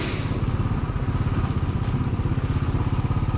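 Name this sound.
motorcycle engine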